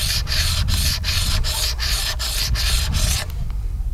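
Small piece of argillite ground back and forth on a wet sandstone slab, rounding its edge: a quick run of rasping strokes, about three or four a second, that stops about three and a half seconds in.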